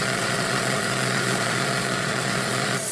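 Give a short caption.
Quincy air compressor running steadily under load as the tank pressure climbs to about 150 psi.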